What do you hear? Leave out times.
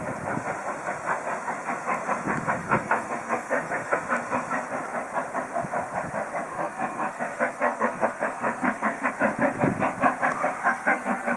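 Steam locomotive hauling a passenger train.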